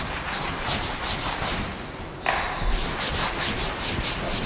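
Quick, rhythmic rubbing strokes on a classroom board, about four a second, with a short pause about two seconds in.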